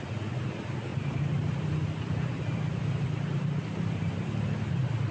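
Steady outdoor rushing noise with a low rumble that swells a little around the middle, and a thin, high, unbroken drone above it.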